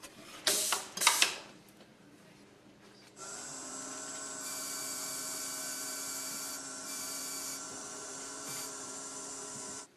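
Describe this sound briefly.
A few sharp clicks of small metal tools.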